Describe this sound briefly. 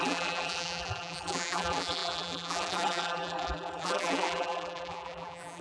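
Squash rally.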